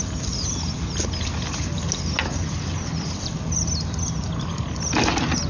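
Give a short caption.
Outdoor ambience.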